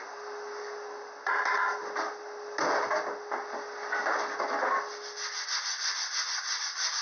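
A wooden board being recut with a saw: harsh rasping of the blade in the wood with a faint steady hum. Two louder cuts start suddenly, and quick rhythmic strokes of about four to five a second follow near the end.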